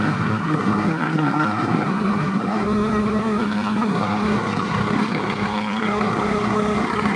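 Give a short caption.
Small turbine helicopter of the MD 500 type hovering low and close, its rotor and engine making a loud, steady hum with a constant pitch.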